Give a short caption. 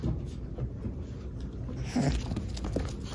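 American Bully puppies playing: faint scuffling and paw patter on a blanket and hard floor, with a few small puppy noises and sharper knocks.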